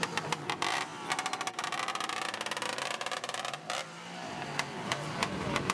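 Sachs DKW 125 two-stroke motorcycle engine running as the bike pulls away, its exhaust crackling with rapid, uneven pops. About three and a half seconds in, the revs climb.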